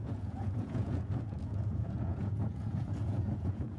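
Barnstormer junior roller coaster train running at speed along its steel track: a steady loud rumble with constant rattling and clatter from the cars.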